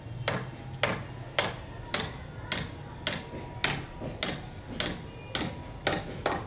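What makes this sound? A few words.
footsteps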